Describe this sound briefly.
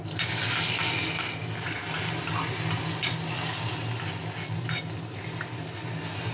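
Hot coconut-oil tempering of mustard seeds, dried red chillies and curry leaves sizzling as it is poured into coconut-milk curry.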